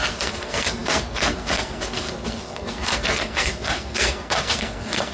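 A tarot deck being shuffled by hand: a quiet, irregular run of soft card clicks and flicks, pausing briefly about halfway through.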